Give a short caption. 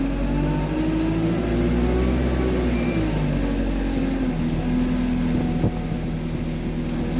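Diesel engine of a single-deck bus heard from inside the passenger cabin, revving up as the bus accelerates and dropping in pitch at each gear change of the automatic gearbox, several times over. The revs are held high, as in kickdown and power-mode driving.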